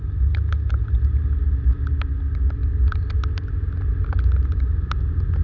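Motorcycle riding slowly in heavy rain: a steady low rumble of engine and wind on the microphone, with raindrops tapping sharply and irregularly on the camera.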